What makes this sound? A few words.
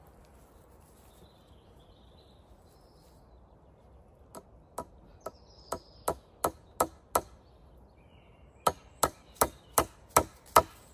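wood chopping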